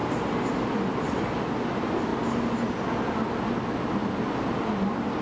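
Steady low rumble of a covered high-speed rail station platform, even in level with no rise or fall.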